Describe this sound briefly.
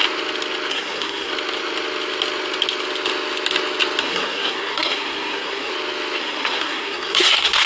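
Screw-cone log splitter turned by a car's wheel hub: the car engine runs steadily.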